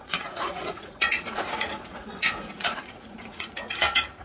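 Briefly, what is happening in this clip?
Metal spoon or ladle stirring a large steaming aluminium pot of soup, with irregular clanks and scrapes against the pot and some brief metallic ringing. The aluminium lid is handled.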